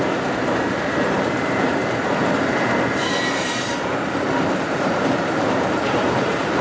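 1903 Avery 30 HP stationary steam engine running steadily with its flywheel and belt drive turning, and a short hiss of steam about three seconds in.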